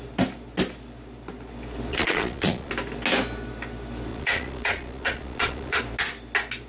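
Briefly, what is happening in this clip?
Toy drums struck with a single drumstick by a toddler.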